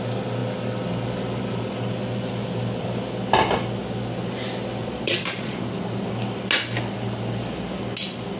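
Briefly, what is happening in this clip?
Metal ladle and fork clanking against the side of a large metal cooking pot while noodles are tossed and stirred.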